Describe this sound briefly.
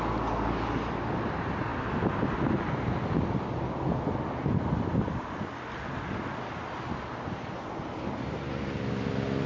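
Cars driving past on the road below, with engine and tyre noise, and wind gusting on the microphone.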